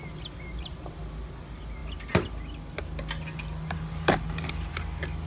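Plastic end cover of a Honda Odyssey roof rail being pried off by hand, its clips letting go with two sharp snaps about two seconds apart and a few lighter clicks.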